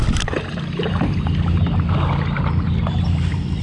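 Water splashing and sloshing beside a kayak as a hooked largemouth bass thrashes at the surface, with a few sharp knocks, the loudest about a second in, over a steady low hum.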